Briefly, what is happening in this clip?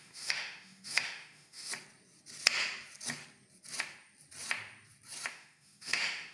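Chef's knife slicing red onions on a wooden cutting board.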